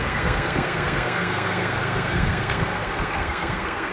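Steady low rumble with a hiss over it, a continuous background noise.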